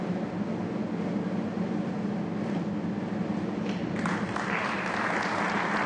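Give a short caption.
A steady low hum.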